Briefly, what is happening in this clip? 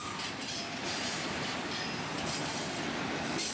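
Empty coal train's freight cars rolling past close by, a steady rumble and rattle of wheels on rail with high-pitched wheel squeal coming and going.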